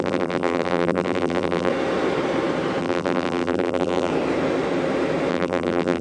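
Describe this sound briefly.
Volvo road roller's diesel engine running steadily as the machine rolls over fresh asphalt, a loud, even drone heard close up from on the machine.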